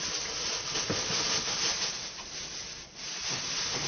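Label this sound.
plastic bag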